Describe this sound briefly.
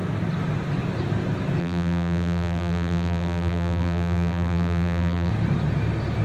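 Car driving in city traffic.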